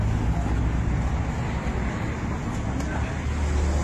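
Steady low rumble of road traffic, with indistinct voices.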